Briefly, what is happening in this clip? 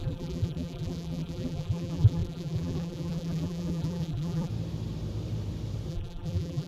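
An old van's engine droning steadily, heard from inside the cabin while driving, with a constant hiss of tyres on a wet road.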